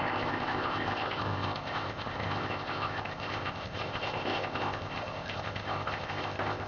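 Old stationary engine running steadily, driving a cane press as stalks are fed through it, with crowd voices in the background.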